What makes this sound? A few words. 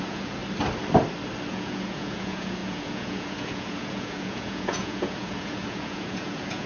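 test apparatus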